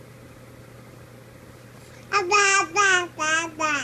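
A baby babbling: four short, high-pitched vocal sounds in quick succession, starting about halfway in.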